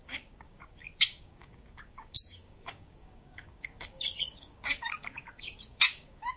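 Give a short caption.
Budgerigar chattering: a run of short, high chirps and clicks.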